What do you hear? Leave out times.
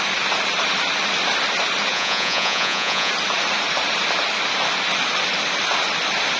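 Steady rain falling.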